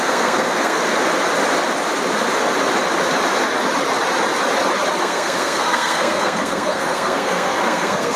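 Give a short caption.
Heavy rain pouring down: a loud, steady, unbroken hiss.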